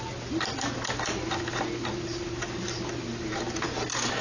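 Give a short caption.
A few sharp clicks and ticks as small parts of a turntable's underside are handled while its drive belt is worked free.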